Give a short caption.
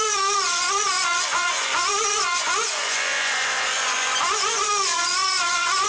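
Gas-powered earth auger engine running hard as it bores into wet clay, its pitch rising and dipping over and over as the load on the bit changes.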